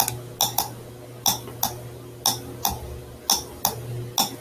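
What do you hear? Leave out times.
Computer mouse button clicking repeatedly, about fifteen sharp clicks at an irregular pace, often in quick pairs, as a list is scrolled down one click at a time. A faint steady hum lies underneath.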